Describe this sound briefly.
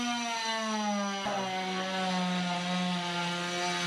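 Ryobi cordless oscillating multi-tool running with a steady whine while its blade cuts a hole in the particleboard side panel of a sink vanity.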